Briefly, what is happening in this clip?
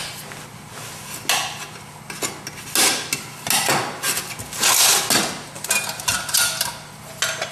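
Stainless steel mess-kit pot, lid and aluminium windscreen clinking and knocking together as the kit is nested and closed up. The knocks come irregularly, some ringing briefly.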